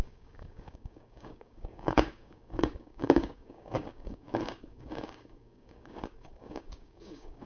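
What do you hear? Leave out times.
Bites into freezer frost.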